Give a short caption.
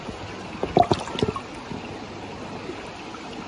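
Shallow creek water trickling steadily over rocks.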